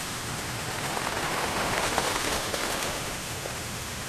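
Overhead garden sprinkler's spray falling on foliage, a steady rain-like hiss that grows louder for a couple of seconds in the middle.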